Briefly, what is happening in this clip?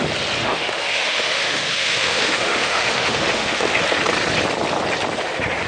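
Drift trikes rolling downhill on asphalt: a loud, steady rush of wind on the camera microphone mixed with wheel noise on the road.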